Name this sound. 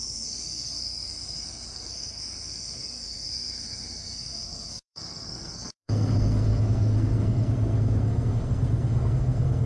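truck engine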